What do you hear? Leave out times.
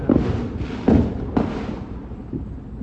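Fireworks exploding: a dozen or so sharp bangs at irregular intervals, some coming in quick clusters, each fading away over a moment.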